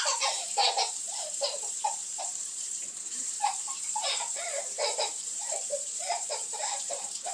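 Toddler giggling in many short bursts throughout, over the steady hiss of a kitchen tap running into the sink.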